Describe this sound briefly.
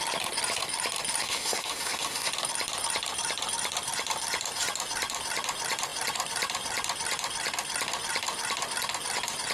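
Homemade tin-can Stirling engine running over tea lights, its wire crank and linkages clicking in a fast, even rhythm.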